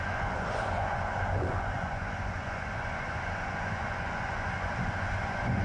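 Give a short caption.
Train running steadily along the track, heard from inside the front cab: a continuous rumble with a steady high hum over it and a few faint clicks from the wheels.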